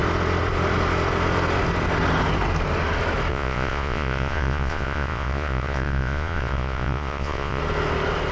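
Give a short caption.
Motor scooter engine running steadily while riding along, a continuous low hum with wind and road noise over it.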